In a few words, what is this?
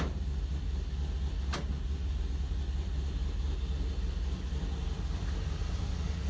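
car engine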